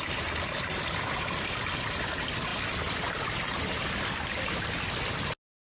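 Pond water splashing and trickling where the filter's return stream falls into the pond: a steady running-water sound that cuts off suddenly near the end.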